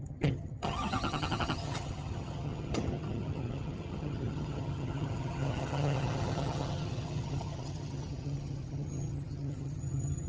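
A pickup truck's door shuts with a single loud thud, then the engine cranks for about a second and starts. It runs steadily, growing louder around the middle as the truck pulls away, then eases off.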